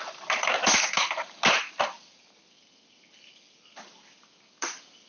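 A quick run of sharp clattering knocks as kitchen things are handled on the hob and counter, the loudest about a half and one and a half seconds in. Then a single sharp tap about four and a half seconds in, an egg cracked against the rim of a small frying pan.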